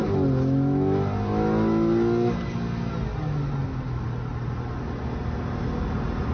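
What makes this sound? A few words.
car engine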